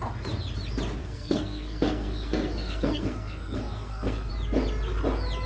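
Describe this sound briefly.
Chickens clucking and cheeping, many short falling calls in quick succession, over scattered knocks and rubbing as an old bicycle tyre is worked off its rim by hand.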